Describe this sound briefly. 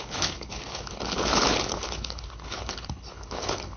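Crinkling and rustling of the plastic sheet covering the procedure table, right next to the microphone.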